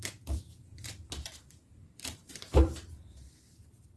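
Gilded Tarot cards being gathered and handled on a tabletop: a series of light clicks and taps of card on card and card on table, with one heavier knock a little under three seconds in.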